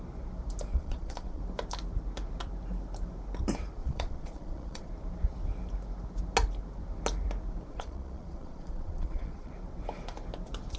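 Irregular soft clicks and taps of hands striking and brushing against each other during sign language, about a dozen scattered through, with one sharper slap about two-thirds of the way in. A low steady hum sits underneath.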